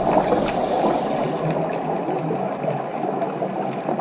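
Bubbling water noise recorded underwater, from scuba divers' exhaled air. It is loudest at the start and eases off after about a second, with a few faint clicks.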